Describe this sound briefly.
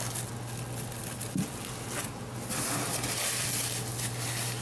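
Rustling and light handling noises.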